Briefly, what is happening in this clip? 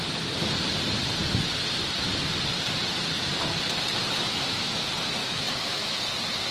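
Heavy rain pouring steadily onto a street and parked cars, a dense even hiss.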